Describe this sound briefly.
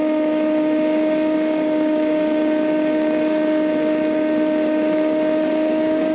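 Cessna 172N's four-cylinder Lycoming engine and two-blade propeller droning steadily in flight, heard from a camera mounted outside the cabin, over a rush of wind.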